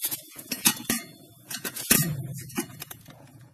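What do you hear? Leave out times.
Stainless steel bowl being set down and shifted on a bent-wire stand, metal clinking and knocking in a run of sharp taps.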